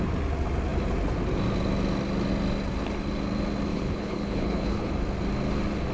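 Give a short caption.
KTM adventure motorcycle's engine running under way, its pitch shifting up and down with throttle and gear changes.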